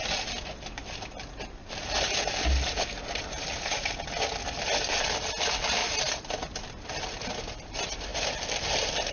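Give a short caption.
Clear plastic stamp packaging crinkling and rustling in irregular bursts as it is handled and unwrapped.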